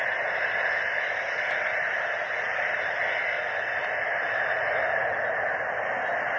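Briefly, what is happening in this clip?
Panavia Tornado jets taxiing, their engines giving a steady hissing roar that holds unchanged throughout.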